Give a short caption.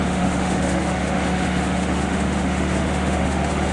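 Schweizer 300C light helicopter running steadily on the ground, its four-cylinder Lycoming piston engine at idle.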